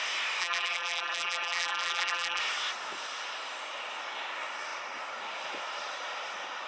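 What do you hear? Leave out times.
LMS Princess Coronation Class steam locomotive No. 6233 Duchess of Sutherland pulling away.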